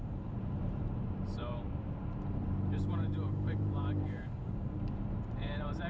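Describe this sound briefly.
Ford Focus ST's turbocharged four-cylinder engine heard inside the cabin at highway cruise.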